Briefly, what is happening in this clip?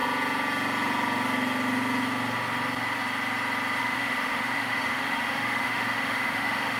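Mini milling machine driven by a 1 HP servo motor through a toothed synchronous belt, running steadily as a fly cutter takes a light 0.010-inch facing pass while the table is hand-fed.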